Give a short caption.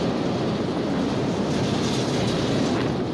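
3ES5K electric locomotive running at speed over a steel bridge: a steady rumble of wheels rolling on the rails, heard from inside the rear cab, dipping briefly a couple of times.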